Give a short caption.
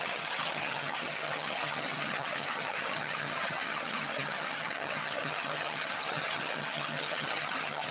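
Shallow rocky stream rushing and splashing over boulders in a small cascade: a steady, even water noise.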